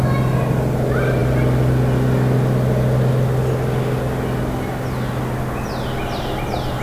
Corner of Vesta and Robinwood - Posh residential street in lockdown
Recorded (with a Zoom H5) at an intersection in the expensive Toronto neighbourhood of Forest Hill.